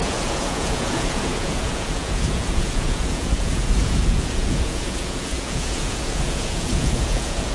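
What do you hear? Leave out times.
Thunderstorm.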